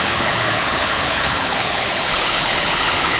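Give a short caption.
City transit buses running and pulling away through traffic, their engine and transmission whine rising and falling as they accelerate.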